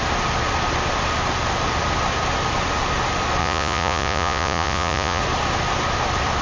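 Steady, even hiss with a faint high steady whine running under it: the background noise of a glassworking bench, where the torch and ventilation are running while the glass is shaped.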